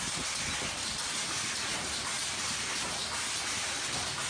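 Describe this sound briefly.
Automatic aerosol can filling line running: a steady hiss with a dense, continuous clatter of empty tinplate aerosol cans rattling against each other on the infeed table and conveyor.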